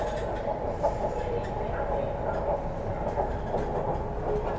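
Onboard running noise of an MTR CNR Changchun-built 'C' train EMU motor car: a steady rumble of wheels on the rails, with a sharp click about a second in.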